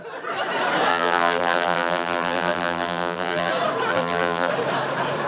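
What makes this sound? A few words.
audience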